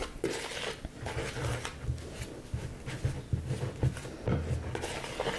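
Pastry ingredients (flour, butter, vinegar and milk) being stirred together in a mixing bowl: irregular scraping and rubbing with light knocks, one sharper clack about four and a half seconds in.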